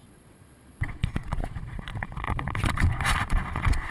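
Wind noise on a GoPro's microphone with scrapes and knocks of the camera being handled. It starts after about a second of silence and grows louder toward the end.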